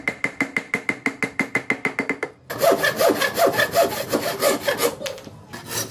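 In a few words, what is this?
chisel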